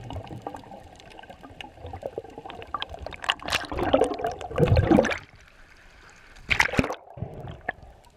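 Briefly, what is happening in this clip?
Muffled water sound heard through an underwater camera housing: gurgling and sloshing that come and go in uneven surges, with scattered sharp clicks.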